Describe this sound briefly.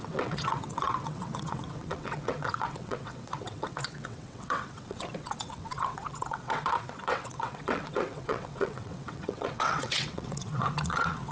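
Close-miked chewing of a dry piece of dark Ural black edible clay.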